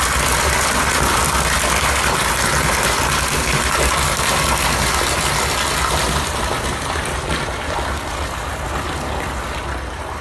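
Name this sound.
water pouring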